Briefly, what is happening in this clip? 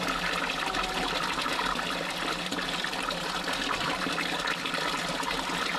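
Water running and gushing steadily, with small clicks and splashes of handling.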